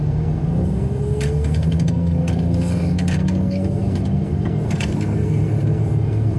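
Loader's engine running under load as it drives carrying a junk car on its forks, speeding up about half a second in and easing off near the end. Scattered clanks and rattles sound over it.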